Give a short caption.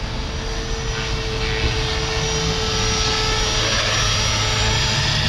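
Align T-Rex 450 Pro electric RC helicopter flying: a steady whine from its electric motor and spinning rotors, the pitch sliding up and down as it manoeuvres. It grows louder as it comes down from height to hover just above the grass.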